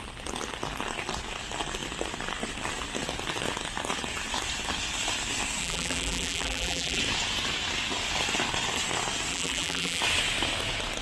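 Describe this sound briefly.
Rain falling on a city street: a steady hiss with the patter of drops.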